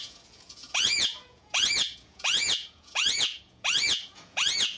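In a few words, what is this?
parakeet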